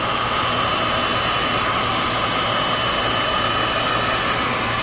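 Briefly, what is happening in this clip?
Handheld heat gun running steadily, a rushing fan noise with a steady whine, as it blows wet epoxy resin into waves and lacing.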